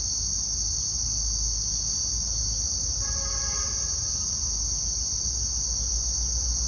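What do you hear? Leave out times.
Steady, high-pitched chorus of insects in the park's trees, over a low rumble.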